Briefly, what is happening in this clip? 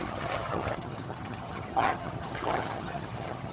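Outboard boat motor running steadily under wind and harbour water noise.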